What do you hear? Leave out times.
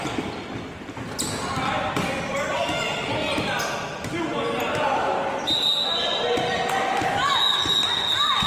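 Basketball bouncing on a hardwood gym floor during a game, mixed with players' voices and shouts in a large, echoing gym.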